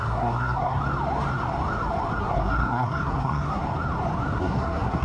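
Fire engine siren sounding a fast up-and-down yelp, about two sweeps a second, over the low rumble of the truck and street noise. It cuts in suddenly just after the start.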